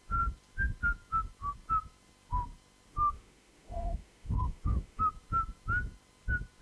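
A person whistling a short tune, about twenty separate notes that step up and down with a small breath puff on the microphone at the start of each.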